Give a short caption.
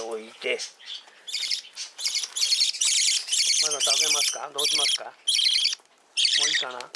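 Hand-fed pacific parrotlet and budgerigar chicks begging for food: rapid, raspy, high-pitched begging calls in quick runs with short breaks.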